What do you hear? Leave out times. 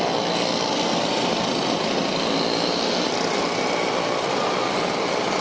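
The small engines of a string of dernies, motorised pacing bikes, running steadily as they lead racing cyclists past one after another.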